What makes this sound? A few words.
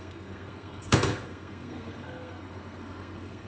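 thump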